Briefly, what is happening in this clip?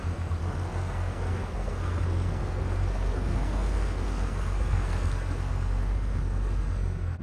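Off-road vehicle driving along a rough unpaved track: a steady, noisy rumble with heavy low buffeting like wind on the microphone.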